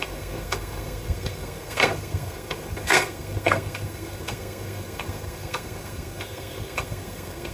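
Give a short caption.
Controls of a Philips Hi Q International record player being worked by hand.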